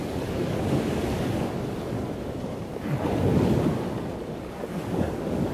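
Steady wash of sea water and wind, with a louder swell for about a second near the middle.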